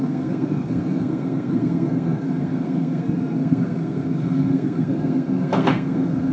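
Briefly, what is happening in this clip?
Homemade gas-cylinder foundry furnace running, its burner giving a steady, loud roar with an even hum underneath.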